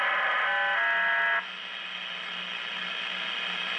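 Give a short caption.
A 1939 Fada Model 169 AA5 tube radio's speaker putting out loud static hiss over a steady low hum.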